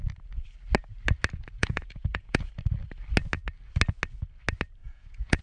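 Canyon Spectral full-suspension mountain bike rattling over rough singletrack: sharp, irregular clicks and knocks from chain and frame, over a low rumble of tyres and wind.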